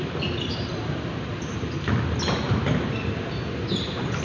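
Indoor basketball game sounds: a basketball bouncing on the gym floor, with a few sharp thuds and short high squeaks over a steady murmur from the hall.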